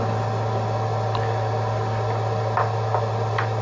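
A few light metallic clicks as a machined metal ring is test-fitted into a freshly cut bore in an aluminium plate, checking the hole isn't oversized. Four small ticks come in the last second and a half, over a steady low hum.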